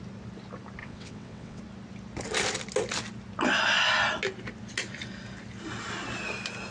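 A man breathes out hard through an open mouth in a long breathy "haaa", then blows air out through pursed lips: he is cooling his mouth from the heat of spicy chicken biryani. A few short clicks and rustles come just before.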